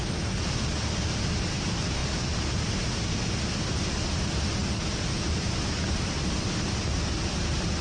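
Steady rushing of water, a dense, even noise with no break. The high hiss thins out shortly before the end.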